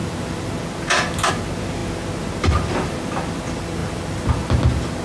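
Record player being started as a 78 rpm shellac record begins to spin: two sharp clicks about a second in, then a scatter of softer clicks and light knocks, over a faint steady hiss.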